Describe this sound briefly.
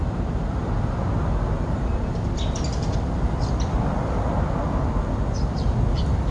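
A flock of Eurasian tree sparrows giving scattered short chirps over a steady low rumble.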